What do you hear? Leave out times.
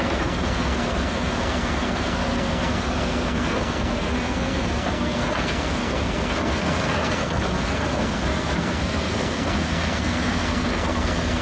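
Tracked mobile crusher running steadily as it crushes broken concrete into road base, a continuous heavy mechanical clatter over a steady engine drone. Now and then a louder knock stands out as chunks of concrete are dropped in and broken.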